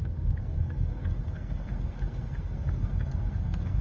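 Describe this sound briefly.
Car driving, heard from inside the cabin: a steady low rumble of engine and road noise.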